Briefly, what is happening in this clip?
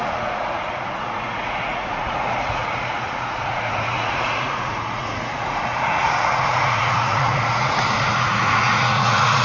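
Beechcraft King Air 350's twin turboprop engines at takeoff power through the takeoff roll and liftoff, with a low steady propeller drone.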